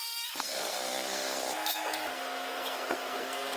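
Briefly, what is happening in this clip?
Woodland Mills portable band sawmill running: a high, buzzing whine like a mosquito. The pitch jumps to a new steady note several times.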